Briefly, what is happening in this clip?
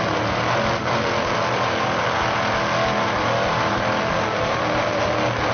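Supercharged V8 of a nostalgia funny car running at the starting line, a loud steady engine sound.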